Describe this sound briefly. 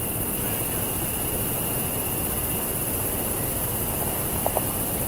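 Steady evening chorus of crickets and other insects.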